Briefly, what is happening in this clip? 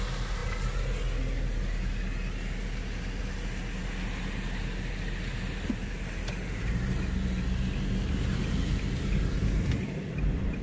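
Car engine running and road noise heard from inside the cabin.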